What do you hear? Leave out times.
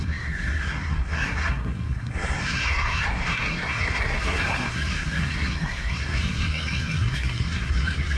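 Wind rumbling on the microphone and water against a small boat's hull.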